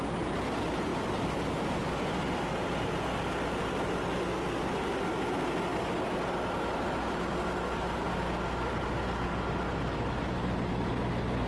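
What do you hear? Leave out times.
Diesel semi-truck engines idling, a steady low hum under constant background noise.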